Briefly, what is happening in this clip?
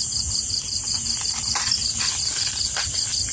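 Night insect chorus: a steady, fast-pulsing cricket-like trill.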